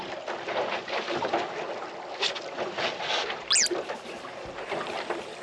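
Ambient sound on a small fishing boat at sea: wind buffeting the microphone and water washing against the hull, with scattered knocks and one brief high sweeping squeak a little over halfway through.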